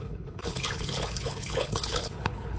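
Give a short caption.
Soaked red kidney beans and water going into an aluminium pressure cooker: a splashing pour with many small clicks of beans landing in the pot.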